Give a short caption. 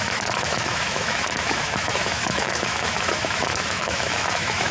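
Steady rain falling on bamboo and broad leaves: an even hiss with many separate sharp drop taps throughout.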